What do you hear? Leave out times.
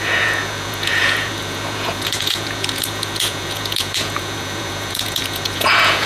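Side cutters snipping and crunching through the skull bone of an African catfish.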